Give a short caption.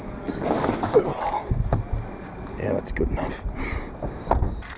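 Irregular rustling, knocks and handling noise of a phone camera moved about while gear is loaded into a car.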